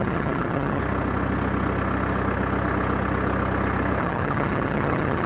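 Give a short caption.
An engine idling steadily: an even, unchanging drone.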